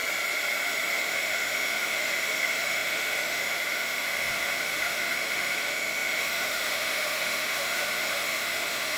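Handheld craft heat tool running continuously, blowing hot air to dry wet watercolour paper: a steady rush of air with a high fan whine.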